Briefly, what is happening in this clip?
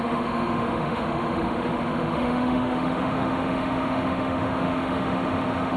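A vehicle engine running steadily under a constant drone.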